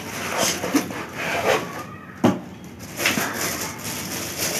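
Product packaging being unboxed by hand: irregular rustling and scraping of the box and wrapping, with a sharp click about two and a half seconds in.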